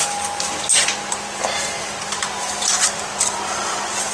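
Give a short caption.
Scattered small metal clicks and taps as hand tools work at the open shell of a core-type suction filter-drier, over a steady background hum.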